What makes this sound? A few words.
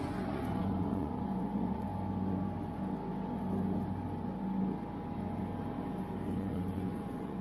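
riding mower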